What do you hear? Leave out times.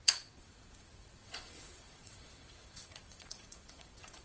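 Small clicks and ticks from a 3-button handlebar switch housing being handled and fitted onto a motorcycle handlebar.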